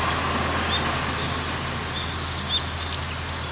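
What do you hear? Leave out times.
A diesel railcar rolling on jointed track.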